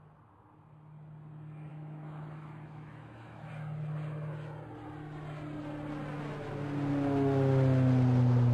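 A low engine-like drone that builds steadily in loudness, with several higher tones sliding down in pitch as it peaks near the end.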